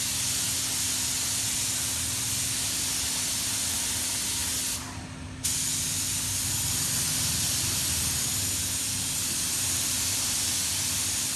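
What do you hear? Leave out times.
Compressed-air spray gun hissing steadily as it sprays a coating onto a plastic car headlight lens.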